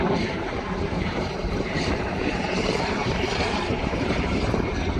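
Steady drone of an aircraft flying nearby, mixed with wind rumbling on the microphone.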